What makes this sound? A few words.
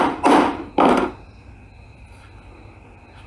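hammer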